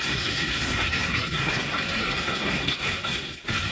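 Loud, harsh, steady noise with a few faint steady tones running through it, dipping briefly near the end: a heavily distorted audio effect.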